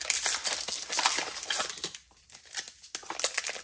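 A plastic blind-bag wrapper crinkling as hands tear it open and pull out the contents: quick crackles, a lull of about a second past the middle, then more crinkling near the end.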